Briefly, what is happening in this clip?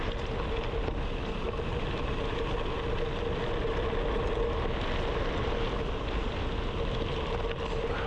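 Gravel bike rolling along a dirt and gravel forest trail on 38 mm Panaracer GravelKing SS tyres: a steady tyre rumble mixed with wind buffeting the action camera's microphone, and a steady hum.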